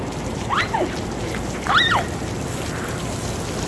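Water from a street sprinkler spraying steadily onto wet pavement, a constant hiss. Two short high-pitched voice calls rise and fall over it, about one and two seconds in.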